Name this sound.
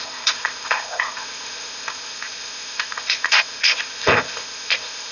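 camera slider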